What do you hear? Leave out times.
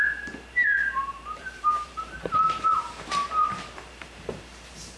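A person whistling a tune.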